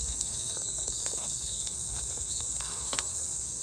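Steady, high-pitched trilling of a summer evening insect chorus, with quick repeated chirping calls over it and a low rumble beneath. A single sharp click comes about three seconds in.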